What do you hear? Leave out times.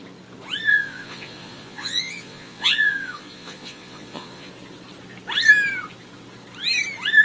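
Four-week-old kittens mewing over and over.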